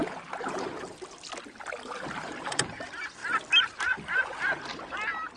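Birds calling, a flock's worth of overlapping calls, with a run of short repeated calls, three or four a second, in the second half. There is a sharp click about two and a half seconds in, and the sound fades out just before the end.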